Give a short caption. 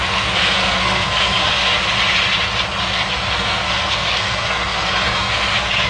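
John Deere combine harvesting corn and unloading through its auger into a tractor-drawn grain cart running alongside: a loud, steady machinery noise with a hissing top and a low hum, no breaks.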